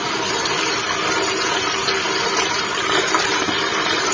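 A thin stream of sar (millet beer) draining from the bottom of a drum of soaked fermented millet mash and trickling steadily into a full basin, splashing and foaming where it lands.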